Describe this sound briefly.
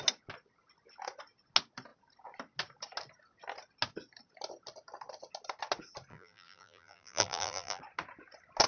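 Irregular clicks, knocks and scraping of an amplifier being taken apart by hand: knobs pulled off, the metal front panel and chassis handled, and the front control circuit board worked loose.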